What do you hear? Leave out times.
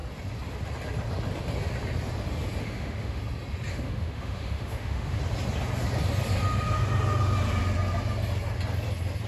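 Freight cars of a CSX mixed manifest train rolling past: a steady low rumble of steel wheels on rail with clickety-clack over the rail joints.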